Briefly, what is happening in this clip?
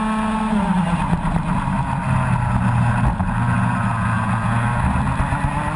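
Rotax Max Senior 125 cc single-cylinder two-stroke kart engine running at racing speed, heard up close from the kart. It rises in pitch on the straights and drops as the kart slows for corners, several times over.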